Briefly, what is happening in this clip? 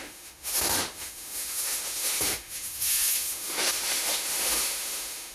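Black plastic pallet wrap being cut and pulled away, heard as a series of short noisy bursts.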